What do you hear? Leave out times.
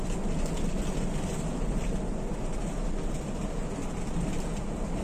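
Cabin noise inside an intercity coach driving at high speed: a steady, loud, deep engine drone mixed with road and tyre noise.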